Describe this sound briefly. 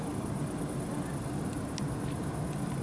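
Insects chirring steadily in a high register over a steady low hum.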